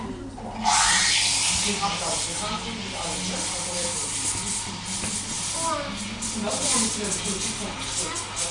cologne, ubierring, cafe bude - cologne, ubierring, caffe bar 02
gespräche und kaffeemaschine am nachmittag
soundmap nrw
project: social ambiences/ listen to the people - in & outdoor nearfield recordings
south, ubierring, caffe bar, 15 June 2008, ~12:00